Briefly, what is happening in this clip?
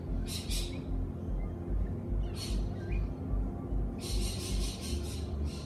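Birds calling.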